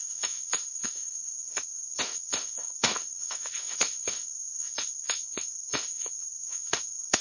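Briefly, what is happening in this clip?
Steady high-pitched drone of an insect chorus, with frequent sharp snaps, cracks and rustles of stems and twigs as undergrowth is pulled and broken by hand to clear a spot.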